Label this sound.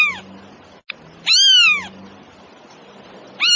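cat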